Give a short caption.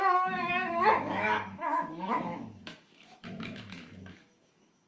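German Shorthaired Pointers playing rough over a bone.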